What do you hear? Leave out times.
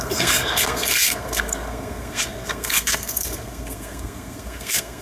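Handling noises close to the microphone: rustling and scraping with scattered clicks.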